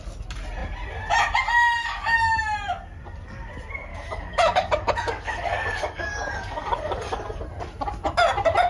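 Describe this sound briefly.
Many roosters crowing again and again, their calls overlapping one another, with clucking in between.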